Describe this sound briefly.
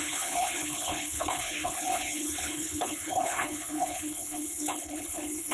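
Onion paste sizzling in hot oil in a non-stick kadai, stirred and scraped with a wooden spatula. The sizzle slowly fades, and there are scattered scrapes and taps.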